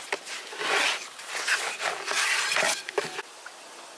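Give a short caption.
Long thin wooden rolling pin rolled back and forth on a wooden board with a thin sheet of dough wrapped around it.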